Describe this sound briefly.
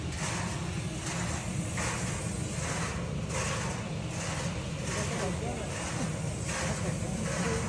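Gas-fired rotating drum roaster running: a steady low rumble from the burner flame and drum drive.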